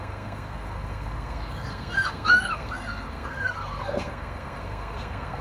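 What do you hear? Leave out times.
Labrador puppy yelping and whining.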